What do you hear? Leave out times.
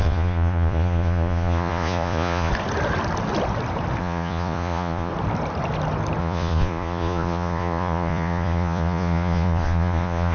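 River current flowing steadily over a rocky bed.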